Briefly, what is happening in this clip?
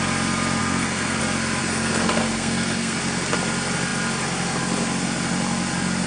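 Kubota compact tractor's diesel engine running steadily at an even speed.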